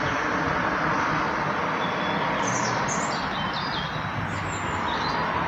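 Birds chirping, a run of short high notes about halfway through, over a steady outdoor background hiss.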